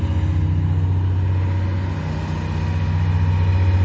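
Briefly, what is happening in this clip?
John Deere 470G LC excavator's Isuzu 6UZ1X diesel engine running steadily under hydraulic load.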